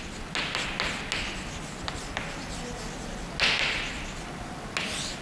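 Chalk writing on a chalkboard: a series of sharp taps as the chalk strikes the board, with short scratchy strokes in between.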